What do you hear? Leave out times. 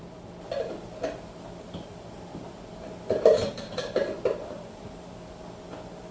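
Kitchen utensils knocking and clinking against a bowl and measuring cup while sweet relish is measured out for tartar sauce, over a steady hum.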